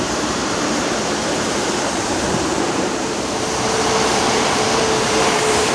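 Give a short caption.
Steady noise of busy motorway traffic, cars and lorries rolling past, with diesel construction machinery working in the distance.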